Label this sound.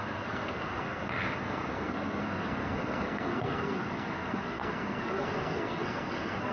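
impact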